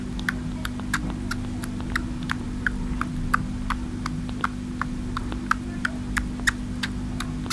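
Very young kitten suckling on a human finger: quiet wet clicks of its mouth, about three a second, in a steady rhythm.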